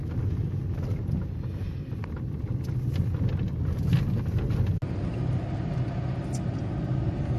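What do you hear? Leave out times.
Car driving, heard from inside the cabin: a steady low rumble of engine and tyre noise, with a few light knocks from the road.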